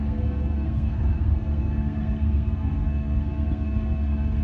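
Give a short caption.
Airbus A320's twin jet engines at take-off thrust during the initial climb, heard inside the cabin: a steady deep rumble with a few steady humming tones over it.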